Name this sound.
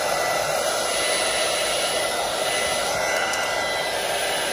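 heat gun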